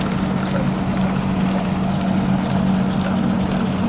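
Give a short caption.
Belt-driven glass-cutting and grinding wheels of an old cutting shop running steadily: a constant low hum with a whirring, rushing noise over it.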